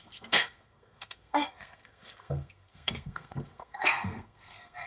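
A boy's sharp breathy nose and mouth noises during a squeeze-bottle saline nasal rinse, blowing and spluttering the rinse water out in a string of short bursts. The loudest comes about three-quarters of half a second in.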